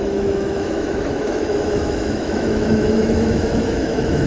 Soundscapes > Urban
Passing Tram 23
field-recording, urban